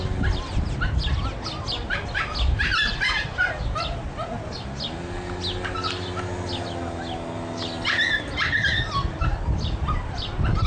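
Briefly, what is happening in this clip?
A dog barking and yelping repeatedly in short sharp calls.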